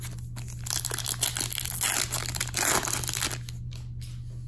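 Foil trading-card pack wrapper being torn open and crinkled by hand. The crinkling starts about a second in and stops about three and a half seconds in.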